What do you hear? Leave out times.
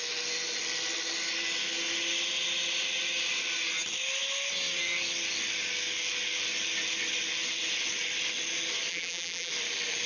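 Electric angle grinder running steadily with a whine that wavers slightly under load, its disc grinding a wooden plank surface flat with a gritty rasp.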